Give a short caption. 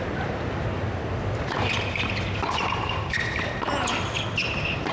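Tennis ball being struck by rackets and bouncing on a hard court.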